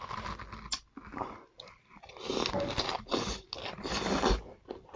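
Close-miked biting and chewing of a fresh lettuce-and-herb wrap, the crisp leaves crunching between the teeth. The crunching starts suddenly, eases after about a second, then comes back louder in a longer stretch before giving way to a few small clicks near the end.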